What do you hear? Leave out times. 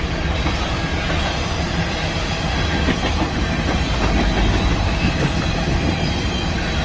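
Empty covered hopper freight cars rolling steadily past at close range, their steel wheels rumbling on the rails with a clickety-clack over the rail joints.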